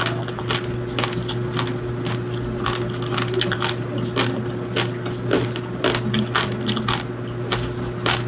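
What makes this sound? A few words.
chewing rice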